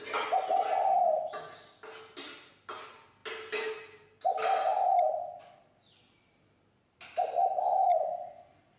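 Female spotted dove cooing: three loud, drawn-out coos at about a half, four and a half and seven and a half seconds in, with lower steady notes between them. A quick series of sharp clicks or knocks runs through the first half.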